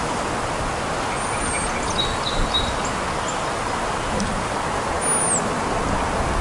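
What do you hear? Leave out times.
Small birds calling.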